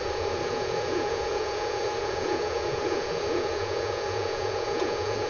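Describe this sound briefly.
Desktop FDM 3D printer running mid-print: a steady whir from its cooling fans with a faint steady tone and a low hum underneath.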